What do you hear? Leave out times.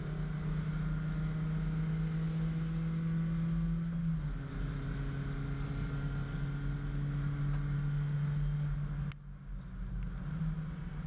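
BMW 318i race car's four-cylinder engine heard from inside the cabin, running hard at speed. Its pitch climbs and drops back several times.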